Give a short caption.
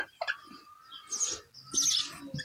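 Marker pen writing on a whiteboard: a string of short squeaks and light taps as each stroke is drawn.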